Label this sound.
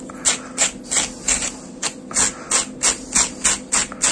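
brush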